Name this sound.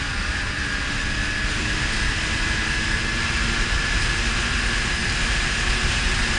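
snowmobile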